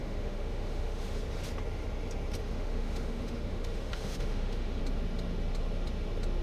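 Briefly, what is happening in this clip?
A road vehicle running with a steady low rumble and a few faint clicks.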